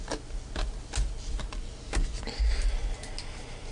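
Baseball trading cards being flipped through and handled: scattered light clicks, with a short sliding rustle about two and a half seconds in.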